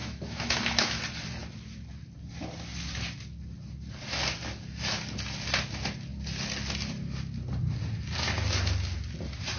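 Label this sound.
bubble wrap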